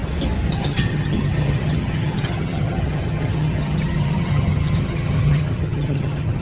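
A steady low rumble, with a few light metallic clinks in the first second as hands mix rice and curry on steel plates.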